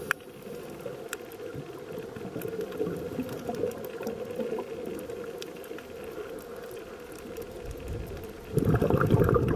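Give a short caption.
Underwater recording.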